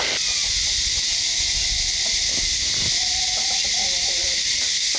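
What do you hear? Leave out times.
Egg-coated tofu slices frying in hot oil in a wok: a steady sizzle.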